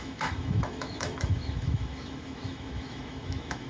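Plastic clicks and taps from hands and a screwdriver working on an electrical contactor's housing and cover: one sharp click about half a second in, then several lighter taps over the next second and a half and one more near the end, over a faint steady hum.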